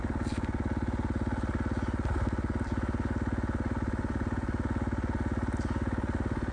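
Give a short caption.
The single-cylinder four-stroke engine of a KTM 450 XCF dirt bike running at a steady, even beat with no revving.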